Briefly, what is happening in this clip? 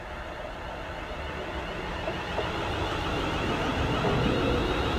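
London Midland Class 350 Desiro electric multiple unit running in alongside the platform. The rumble of its wheels on the rails and its traction equipment grows steadily louder as it draws near and passes close by.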